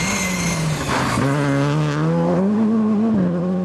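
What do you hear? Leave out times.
Group R5 rally cars, among them a Škoda Fabia and a VW Polo, each pass in turn under hard acceleration. The engine note climbs in pitch and drops back at each gear change, over and over.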